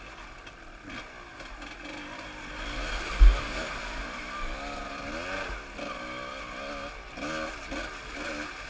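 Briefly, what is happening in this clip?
Yamaha WR200 two-stroke enduro motorcycle engine heard from the rider's helmet, rising and falling in pitch as the throttle is worked over rough, muddy ground.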